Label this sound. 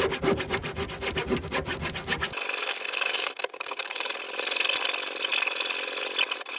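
saw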